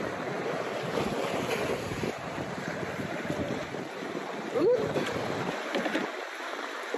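Steady wind on the microphone and water lapping around a small boat. A short rising voice-like sound is heard about four and a half seconds in, followed by a light click.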